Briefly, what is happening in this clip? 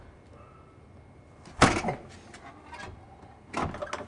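Door knob and lock being worked by hand: irregular sharp clicks and knocks, a few of them louder, as the door is handled.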